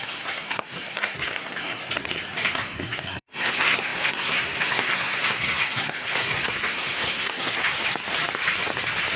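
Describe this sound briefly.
Heavy rain mixed with small hailstones falling on the ground, a dense steady hiss full of fine ticks.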